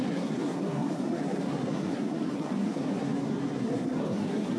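Steady low rumble of a train crossing the steel deck of the Sydney Harbour Bridge overhead.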